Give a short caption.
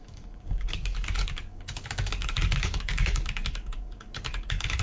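Typing on a computer keyboard.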